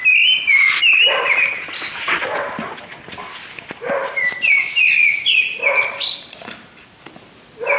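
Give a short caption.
Dog barking in short repeated bouts.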